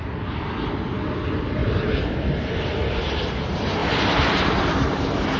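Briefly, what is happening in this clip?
Jet airliner's engines running as it passes: a low rumble with a faint steady hum.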